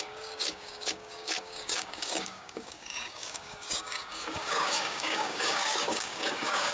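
Drawknife shaving bark off a green log in repeated pulls, a sharp scrape about twice a second at first, then a quicker, denser run of scraping near the end.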